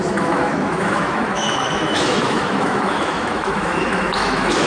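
Table tennis rally: the ball ticking off the bats and the table in scattered clicks, with one sharper click about four seconds in, over the murmur of a busy sports hall.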